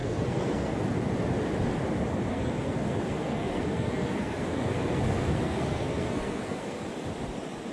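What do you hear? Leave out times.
Surf washing onto a sandy beach, with wind buffeting the microphone.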